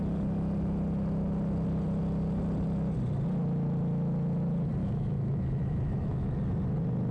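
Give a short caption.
Harley-Davidson motorcycle engine running loud and steady at cruising speed on the highway.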